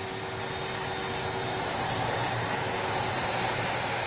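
MiG-29's twin Klimov RD-33 turbofans running at low power during the landing roll with the drag chute out: a steady jet roar with a high, even whine.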